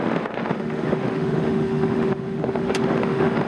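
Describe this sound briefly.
Open speedboat under way, its engine holding a steady drone under heavy, gusty wind buffeting on the microphone.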